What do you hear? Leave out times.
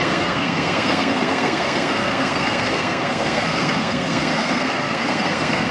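A level-crossing warning alarm sounds its alternating two-tone signal, and a diesel-electric locomotive's horn blows two short blasts.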